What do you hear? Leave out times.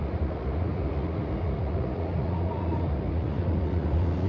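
Inside a moving MTR M-Train metro carriage running through the Island Line tunnel: a steady, loud rumble of wheels on rail and running gear.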